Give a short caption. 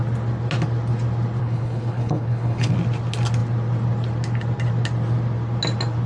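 A metal spoon clinking against ceramic bowls in scattered light clicks.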